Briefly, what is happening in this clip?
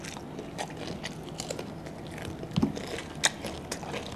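Chewing and crunching of crispy fried pork belly (lechon kawali): a run of small crackling bites.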